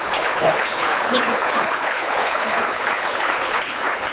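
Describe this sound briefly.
An audience applauding steadily, with a few voices mixed in.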